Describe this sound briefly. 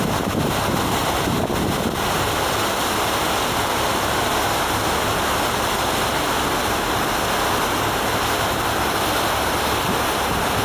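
Steady rushing of a passenger ship's wake churning behind the stern, mixed with wind on the microphone.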